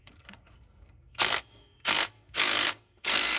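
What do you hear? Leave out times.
Cordless impact tool running in four short bursts, the last the longest, loosening the bolt of a belt pulley; a few light clicks of tool handling come first.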